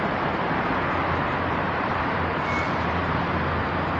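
Steady ambient noise of an open-sided elevated train station concourse: an even rushing hiss with a low hum underneath and no distinct events.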